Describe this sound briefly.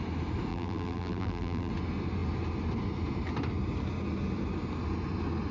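Heavy diesel engine of a Hyundai 215 excavator running steadily.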